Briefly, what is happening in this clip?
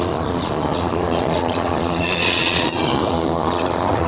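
A flock of double-collared seedeaters (coleiros) calling together from a tree: many short chirps overlapping and scattered, one bird calling and others answering.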